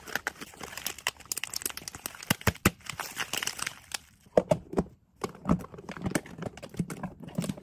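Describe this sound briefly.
Thin plastic food bags crinkling and dried hay rustling as they are handled, with sharp clicks and knocks of a plastic storage box and its lid.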